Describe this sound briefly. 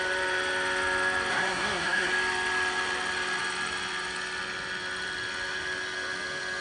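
Radio-controlled scale model helicopter, a Bo 105, flying past with a steady high whine from its rotor drive.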